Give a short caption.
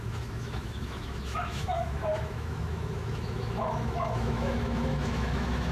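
Dog making short, high whines in small clusters.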